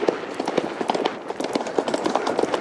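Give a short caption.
Thoroughbred horse cantering fast along a narrow forest trail: a dense, irregular run of hoofbeats over a steady rush of noise.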